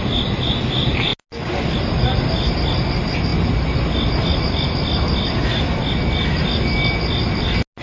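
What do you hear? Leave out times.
Insects chirping outdoors in an even, steady pulsing, over a faint low rumble of background noise.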